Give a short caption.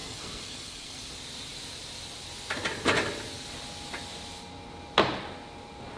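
Wooden furniture panels knocking as they are handled, stacked and set down on a press table: a series of irregular sharp knocks over steady factory machine noise.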